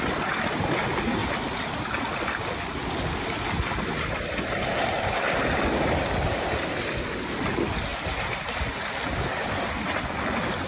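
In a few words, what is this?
wind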